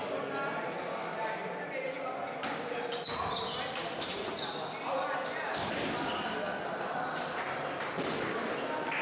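Table tennis rally: a celluloid ball clicking off the bats and the table in an irregular series of sharp knocks, over the chatter of spectators in a large, echoing hall.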